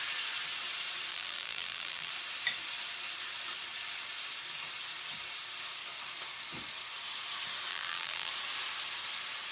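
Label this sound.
frying chicken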